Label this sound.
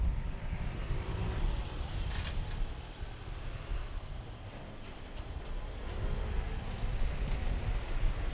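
traffic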